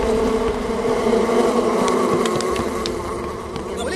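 A large swarm of bees buzzing in a steady drone, easing slightly near the end.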